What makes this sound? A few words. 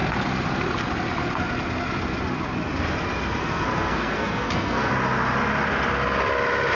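car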